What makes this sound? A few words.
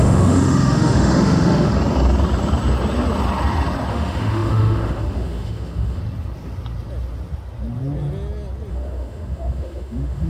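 engine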